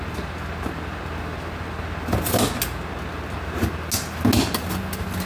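Scissors working at the packing tape of a cardboard box: a few sharp clicks and knocks, the loudest about four seconds in, over a steady low hum.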